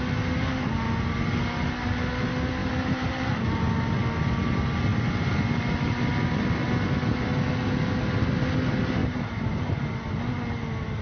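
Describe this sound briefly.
Mazda prototype race car's turbocharged four-cylinder engine, heard from inside the cockpit, running at full throttle.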